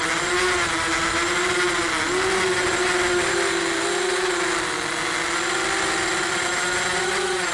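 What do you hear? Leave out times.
FPV racing quadcopter's electric motors and propellers buzzing, heard from the onboard camera, the pitch rising and falling constantly with the throttle.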